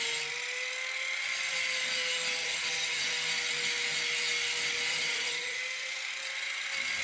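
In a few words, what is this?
angle grinder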